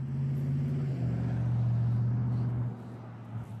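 A passing road vehicle's engine: a loud, steady low drone whose pitch drops slightly about a second in and fades out near the end.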